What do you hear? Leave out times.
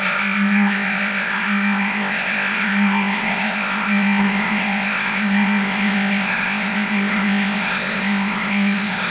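Electric palm sander running steadily against a wooden door, a constant motor hum with a hiss of abrasive on wood as it sands off the old finish.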